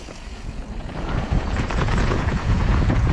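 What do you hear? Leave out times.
A few short clicks and rattles over a quiet background.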